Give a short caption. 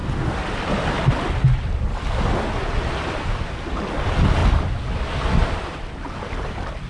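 Wind gusting on the microphone over small waves lapping on a sandy shore.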